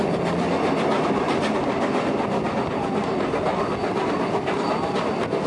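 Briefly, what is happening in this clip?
Steady running noise of a train, heard from an open window of a timber-bodied carriage: wheels on the rails under a continuous rush of noise.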